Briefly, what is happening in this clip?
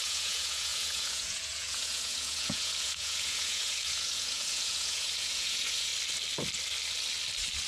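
Chicken thighs frying in a hot skillet on a camp stove.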